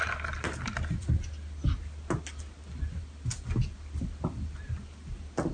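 A Bengal cat's paws pouncing and scrabbling on carpet while chasing a feather wand toy, heard as an irregular scatter of soft taps and knocks. A brief rustle right at the start is the loudest moment.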